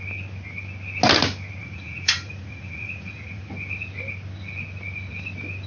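Crickets chirping steadily in the night, broken by two sharp clatters: a louder one a little over half a second in and a shorter one about a second later.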